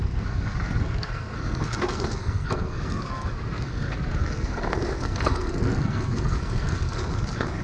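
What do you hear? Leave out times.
Luna X2 electric mountain bike ridden fast down a dirt singletrack: steady rush of tyre and wind noise, with the crackle of tyres over dry leaves and dirt. Occasional sharp knocks from the bike going over bumps.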